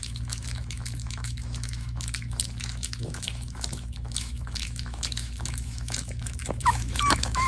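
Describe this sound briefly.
Four-week-old French bulldog puppies lapping and smacking at mushy weaning food in a stainless steel pan: a constant patter of small wet clicks.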